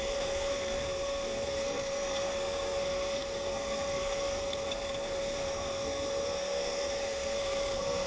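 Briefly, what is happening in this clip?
Radio-controlled racing boat's motor heard from on board.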